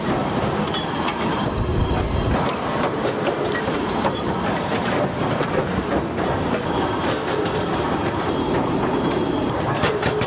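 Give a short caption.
Continuous metallic din of factory forging, trimming and machining equipment working copper valve bodies, with scattered clanks and knocks.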